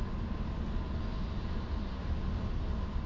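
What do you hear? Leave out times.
Steady low road rumble inside a Tesla's cabin at highway speed, the tyres running on a snow-covered road, with a faint steady high tone over it.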